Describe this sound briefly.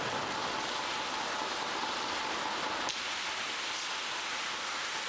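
Automatic carpet washing machine's spray nozzles jetting water onto a rug: a steady rain-like hiss, over a faint steady hum from the running machine, with a few brief knocks.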